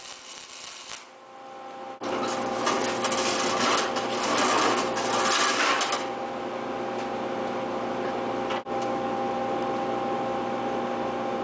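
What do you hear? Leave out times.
Electric welder tack-welding a steel frame: the welding machine's steady hum, broken by three spells of crackling arc.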